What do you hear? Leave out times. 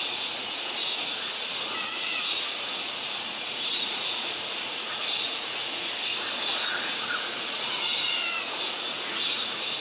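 Kittens giving a few short, high, falling meows now and then, over a steady high-pitched chorus of insects.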